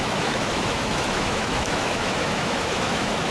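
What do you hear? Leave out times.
Steady rush of a fast mountain river running over rocks and rapids.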